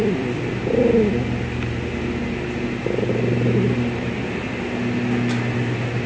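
A bird's low cooing calls, a few of them falling in pitch, over a steady low hum.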